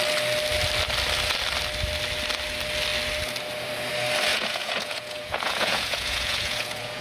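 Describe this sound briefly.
Vacuum cleaner running with a steady motor whine, crackling as it sucks up crunchy debris.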